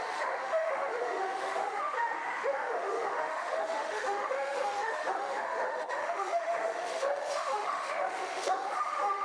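Several German Shepherds in kennel cages barking and yipping without a break, many voices overlapping.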